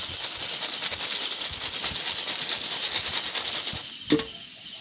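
Cheese chicharon sizzling and crackling in hot oil in a wok, a dense spatter of fine crackles. About four seconds in the crackling drops off sharply, with one brief sharp sound.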